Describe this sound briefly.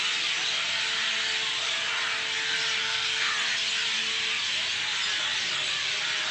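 A large flock of birds gathered in a treetop, all calling at once: a dense, unbroken mass of overlapping chirps.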